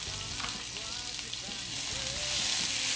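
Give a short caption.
A frozen strip of garlic-and-herb aglio e olio sauce sizzling in hot olive oil in a non-stick frying pan as it melts.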